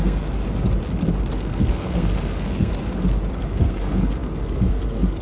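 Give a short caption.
Heavy thunderstorm rain pouring steadily, with a constant deep rumble underneath and no break or single loud clap.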